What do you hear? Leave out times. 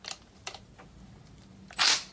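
Ratchet wrench and cordless driver working the mounting-clamp bolt on a replacement blower motor: about six short bursts of rapid mechanical clicking.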